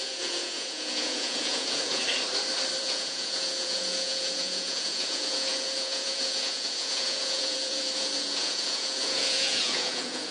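CNC lathe running with coolant spraying inside its enclosure: a steady hissing whir with a high whine over it. A lower hum runs along with it and drops out about ten seconds in.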